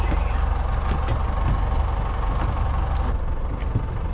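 Boat engine idling steadily, a low even hum, with a few light knocks from the hoop net and gear being handled on deck.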